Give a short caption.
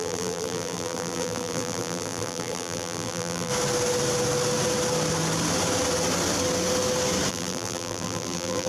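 PKP Intercity EP09 electric locomotive and its passenger coaches pulling slowly away from a station stop.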